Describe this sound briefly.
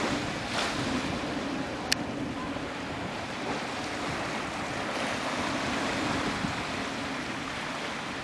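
Small surf washing up the sand at the water's edge, a steady rushing hiss, with wind buffeting the microphone.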